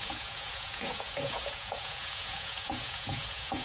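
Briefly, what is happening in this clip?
Shredded cabbage, carrot and onion sizzling in a hot pan as a slotted wooden spatula stirs and turns them, with a steady hiss and scattered knocks and scrapes of the spatula against the pan, a few of them sharp and loud.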